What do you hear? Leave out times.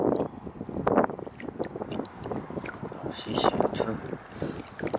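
Shallow seawater sloshing and splashing over sand, with wind on the microphone; many small irregular splashes and clicks throughout.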